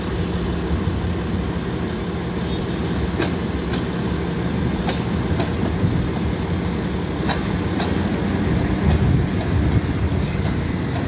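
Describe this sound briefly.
R68A subway cars rolling slowly through a rail yard: a steady low rumble and hum, with the wheels clicking over rail joints and switches.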